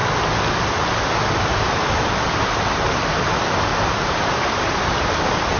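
Water spilling over and through a lake dam into the channel below: a steady, unbroken rushing hiss.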